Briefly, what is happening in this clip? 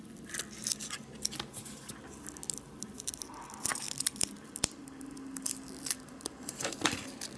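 Blue silicone mould being flexed and peeled off small black cast parts by hand: quiet, irregular crackling and tearing as the thin casting flash breaks away.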